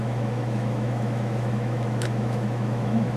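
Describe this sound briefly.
Steady low hum of a running fan or appliance motor, with a few faint clicks of a knife and fork against a metal pizza pan.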